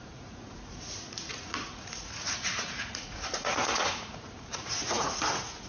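Pages of a picture book being turned and the book handled: paper rustling with soft clicks, in several short bursts.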